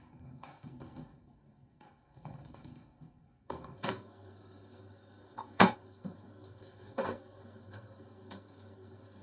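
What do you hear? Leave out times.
Typing on a laptop keyboard: soft, irregular key clicks.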